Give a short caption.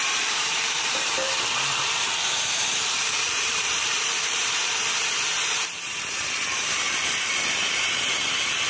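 Handheld angle grinder with a cutting disc running and cutting through steel square tubing.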